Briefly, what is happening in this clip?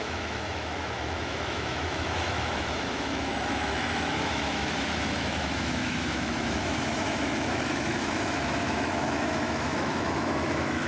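Formula 5000 open-wheel race cars' V8 engines running at speed on the track, a continuous loud engine noise that grows a little louder as the cars come past.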